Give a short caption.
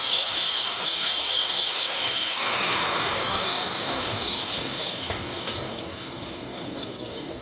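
Handheld angle grinder grinding a metal pipe joint, throwing sparks with a loud, steady hiss.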